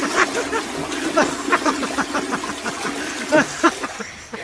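Toilet flushing, water rushing steadily into the bowl and fading out about four seconds in. Over it a person laughs repeatedly in short falling syllables.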